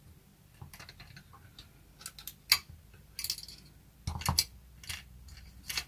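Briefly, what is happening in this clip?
Small, irregular clicks, taps and light rattles of miniature dollhouse kitchen pieces being handled.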